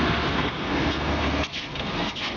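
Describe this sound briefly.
Street traffic noise with a motor vehicle engine running close by: a steady low hum under a dense hiss.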